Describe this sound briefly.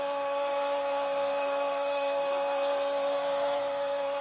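A Spanish-language football commentator's goal call.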